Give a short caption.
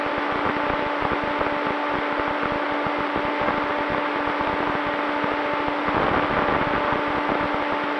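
Onboard sound of an RC plane's brushless motor (Turnigy XP 3536 1000 kV) and propeller running at a steady pitch, with wind rushing over the camera microphone.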